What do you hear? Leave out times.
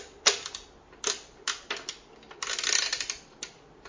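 Metal burr carrier and adjustment collar of a flat-burr coffee grinder being fitted and turned by hand.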